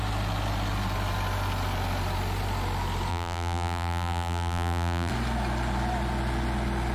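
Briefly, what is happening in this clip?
Sonalika DI 42 tractor's diesel engine running steadily while it pulls a loaded trolley through deep muddy ruts.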